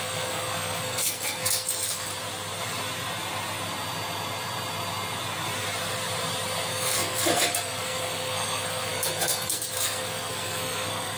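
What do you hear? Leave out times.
A vacuum cleaner runs steadily while a wire flue brush scrapes and clinks against the metal of an oil boiler's combustion chamber and heat exchanger.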